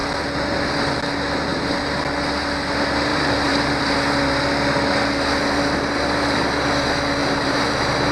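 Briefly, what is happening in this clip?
Johnson 90 hp outboard motor running steadily with the boat under way, its drone mixed with water rushing past the hull and wind on the microphone.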